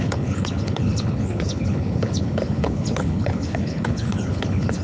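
Sneakered footsteps on a concrete path as a person jogs and hops in place: a string of sharp, irregular taps, about two or three a second.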